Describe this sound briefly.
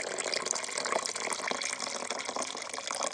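Coffee poured in a thin, steady stream into a porcelain cup already part full: a continuous, even splashing trickle of liquid into liquid.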